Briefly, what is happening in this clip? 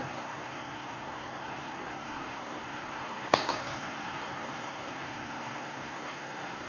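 Boondi drops frying in hot oil with a steady sizzle as gram-flour batter goes through a perforated steel skimmer.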